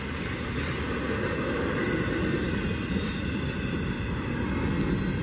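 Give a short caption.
Intermodal freight train cars rolling past: steady noise of steel wheels on rail, with sharp clicks throughout.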